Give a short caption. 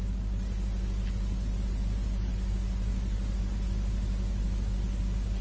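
Steady, loud low hum and rumble with hiss from a live sound system's open microphones.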